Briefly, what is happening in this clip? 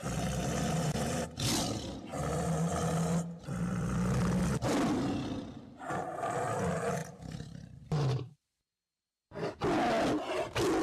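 Tiger roaring.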